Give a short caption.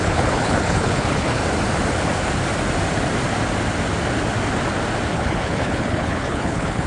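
Steady rushing of river water over a shallow, rippling channel mixed with road traffic noise.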